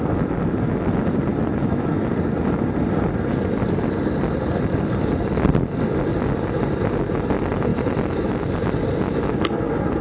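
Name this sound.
wind noise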